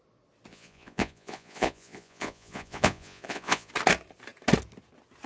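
Plastic VHS clamshell cases being handled: an irregular run of clicks, taps and knocks as they are picked up, turned over and set down, with a brief rubbing or sliding sound near the end.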